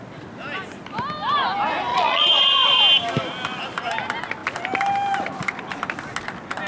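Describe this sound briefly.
Players and onlookers shouting short calls across an outdoor soccer field, with a few sharp knocks of the ball being kicked.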